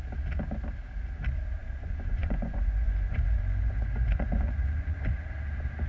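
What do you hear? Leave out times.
Vehicle driving on a snow-covered road: a steady low engine and road rumble with a faint steady high whine, broken by frequent short irregular knocks.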